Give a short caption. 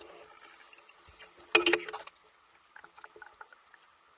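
Water sloshing and splashing against an underwater camera as a spearfisher swims near the surface, heard muffled with scattered small knocks.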